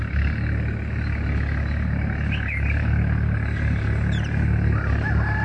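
Steady low outdoor rumble with a few short, high bird chirps and quick falling chirps. A long, drawn-out call sets in near the end.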